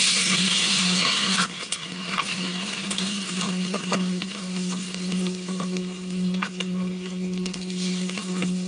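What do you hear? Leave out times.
An egg-battered eggplant slice goes into hot oil in a nonstick frying pan.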